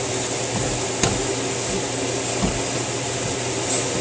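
A silicone spatula stirring soft biscuit dough in a ceramic mixing bowl, with a couple of faint knocks against the bowl, over a steady low background hum.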